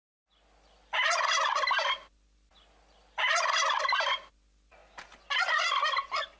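Male turkey gobbling three times, each gobble about a second long, over a faint low hum.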